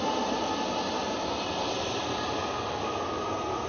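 Boeing 767-300ER jet engines at taxi power: a loud, steady rushing whine that slowly fades as the airliner taxis away.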